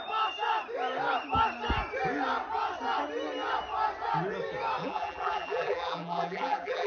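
A packed cinema crowd of fans yelling and cheering together, loud and without a break.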